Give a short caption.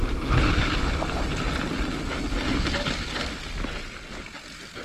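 Transition Patrol mountain bike riding fast down a dirt singletrack.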